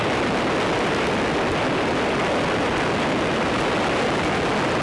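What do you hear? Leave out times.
Ultralight trike (motorized hang glider) in flight: its engine and propeller running steadily, mixed with wind rushing over the microphone, loud and unchanging.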